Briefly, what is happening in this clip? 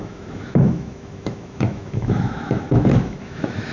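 Utility knife blade cutting and scraping through a thin polyethylene strip, trimming the excess off a freshly welded kayak repair: irregular clicks and taps with a few short scraping passes.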